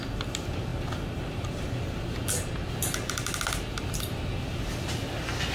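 Grooming shears snipping through a dog's head hair: scattered single snips, then a quick run of about a dozen fast metallic snips a little past halfway, over a steady low hum.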